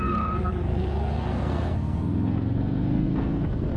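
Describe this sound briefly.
Harley-Davidson touring motorcycle's V-twin engine running at road speed with wind noise. Its pitch rises under acceleration.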